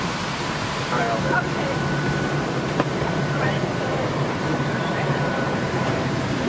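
Airliner cabin's air-conditioning running steadily with a low hum while the plane is parked at the gate, with faint passenger voices now and then.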